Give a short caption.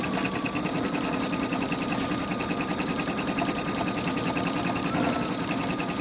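Computerised embroidery machine stitching into a terry-towel face washer: the needle strikes in a fast, even rhythm over a steady motor whine that drifts slightly in pitch.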